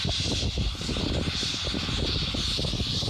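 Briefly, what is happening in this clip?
Helicopter standing on the ground with its turbine engines running: a steady high whine over an uneven low rumble.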